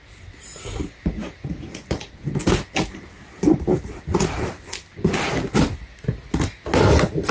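Scissors cutting through packing tape on a cardboard shipping box, with irregular clicks, scrapes and rustles as the box is handled, and a longer scrape about five seconds in.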